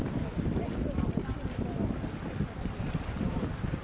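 Wind buffeting the camera's microphone, a loud, uneven low rumble, with faint voices in the background.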